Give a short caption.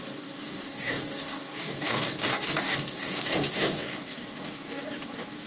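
Scattered metallic clinks and rattles of hand work on an engine in a vehicle's engine bay, with a steady faint hum underneath.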